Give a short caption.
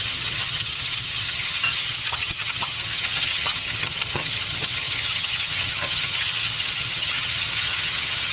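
Chopped onion sizzling in hot cooking oil in a stainless steel frying pan while being stirred with a wooden spatula.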